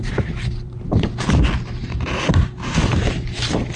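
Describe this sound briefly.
Sheets of printer paper being handled and flipped through by hand: irregular crisp rustles and snaps, with a faint steady hum beneath.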